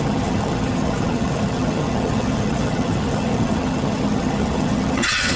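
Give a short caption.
Metal parts clinking and clattering as an aluminium intake pipe and its fittings are handled.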